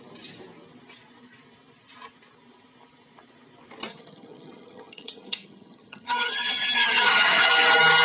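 A few light clicks and knocks, then about six seconds in a Festool plunge-cut track saw starts suddenly and runs at full speed with a steady whine, cutting into a thick walnut slab along its guide rail.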